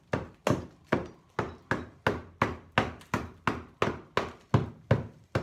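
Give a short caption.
Hammer blows chipping the concrete fill out of the wall of an antique York safe.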